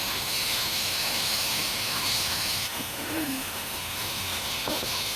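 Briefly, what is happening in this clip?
Curry masala sizzling in hot oil in a black kadhai while a flat spatula stirs it, with occasional clicks and scrapes of the spatula against the pan.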